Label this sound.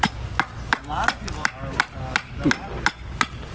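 hatchet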